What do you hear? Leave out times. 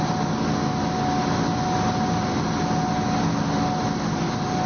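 Harbourcat catamaran ferry's diesel engines running steadily: an even drone with a constant higher whine over it.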